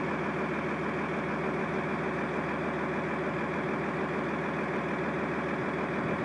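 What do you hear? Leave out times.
An engine idling steadily, with an even hum that holds without change.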